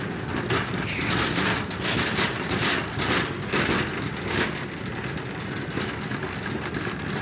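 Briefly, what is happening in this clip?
Shopping cart rolling across a hard store floor: a steady rumble from the wheels.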